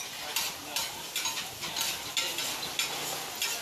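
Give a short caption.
Frying sizzle at a street-food stall's cooking counter, with rapid, irregular clatter and scraping of metal utensils against pots and woks.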